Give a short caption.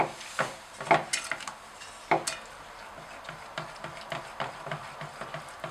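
Silicone spatula stirring thick chocolate ganache in a stainless steel saucepan, with irregular knocks and scrapes against the pan.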